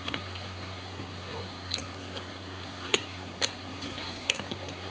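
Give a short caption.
Close-up chewing of raw honeycomb: sticky, wet mouth sounds with many short clicks and smacks scattered throughout.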